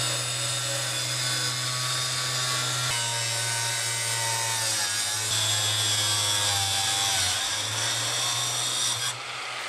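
Makita angle grinder with a flap disc running and grinding along the edge of a sheet-metal door panel, a steady motor hum under a loud hiss. The sound dips briefly about nine and a half seconds in, then picks up again.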